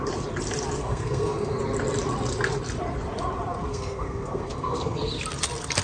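Water poured from a plastic jug into a small plastic bowl on the ground, trickling and dripping.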